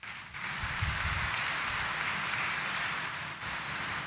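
Steady hiss-like room ambience with a low rumble, fading in just after a moment of complete silence, with a few low thumps about a second in.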